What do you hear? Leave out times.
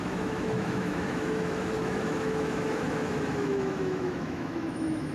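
South Western Railway Class 450 Desiro electric train running along the platform road with wheel and track rumble. Its traction motors give a whine that holds steady.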